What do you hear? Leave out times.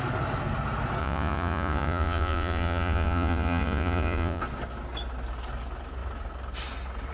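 Heavy diesel engines of a bulldozer and dump truck working.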